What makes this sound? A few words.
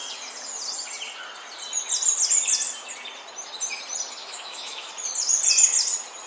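bird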